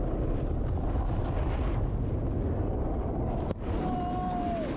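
Steady wind rush over a moving chase camera's microphone, mixed with snowboards sliding on packed snow. It drops out for an instant just before four seconds, where the clip cuts. A short held tone follows about a second later.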